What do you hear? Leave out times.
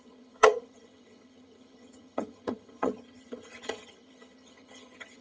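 Cardboard packaging and paper inserts being handled: scattered light taps, clicks and scrapes of card.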